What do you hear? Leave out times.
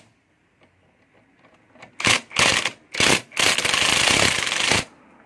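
Power impact wrench tightening the front axle nut.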